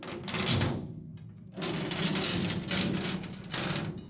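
Steel tie-down chain rattling and clanking against a trailer's metal deck as it is unhooked and handled, in two bursts: a short one near the start and a longer, clattering one from about two seconds in.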